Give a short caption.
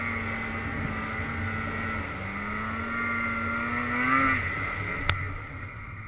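Snowmobile engine pulling hard through deep powder while breaking trail. Its pitch climbs and drops several times as the throttle is opened and eased, with steadier stretches between.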